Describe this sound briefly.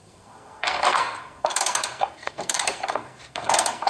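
A run of separate knocks and thunks from handling a plywood workshop cabinet and its fittings.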